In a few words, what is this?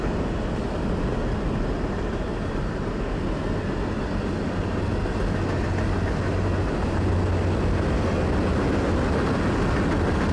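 train horn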